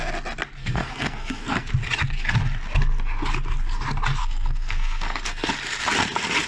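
Clear plastic bags crinkling and rustling as hands rummage through them, with small clicks from the handling, loudest a little past the middle.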